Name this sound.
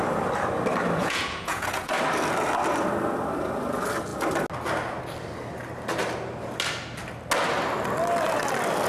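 skateboard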